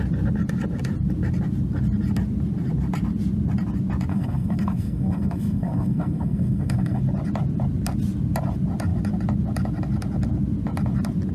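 A pen writing on lined notebook paper: many short strokes in quick succession as a line of words is written out, over a faint steady low hum.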